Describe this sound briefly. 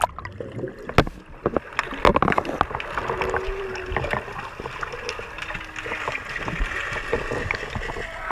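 South American sea lions calling in the water around the camera: short pitched barks and moans.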